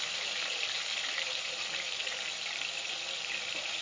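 Chopped tomatoes sizzling steadily in hot mustard oil in a pot as they are stirred with a slotted spoon, with a single click near the end.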